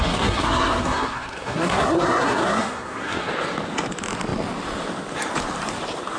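Skis scraping and sliding over packed snow in two louder swells during the first few seconds, then a steady rush of wind on the microphone as the skier stands still.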